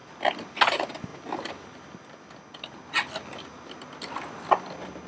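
A leather upholstery cover being stretched and rolled by hand over a hard plastic console frame: an irregular run of short scuffs, rubs and creaks, with a couple of sharper knocks about half a second in and near four and a half seconds in.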